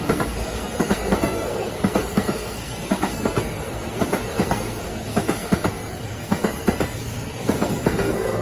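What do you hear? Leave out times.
Kintetsu Osaka Line trains passing over a level crossing, their wheels clattering over rail joints in quick rhythm.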